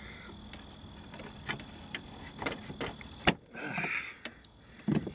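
Pliers clicking and scraping against a spark plug wire boot and the engine parts around it as the boot is pried up off the plug. A few scattered clicks, with one sharper click a little past halfway.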